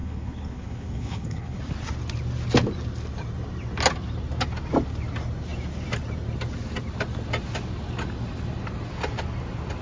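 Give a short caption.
Scattered light clicks and taps of hands working on a Tesla Model S door.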